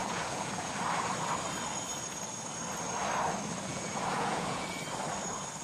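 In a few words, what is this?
helicopter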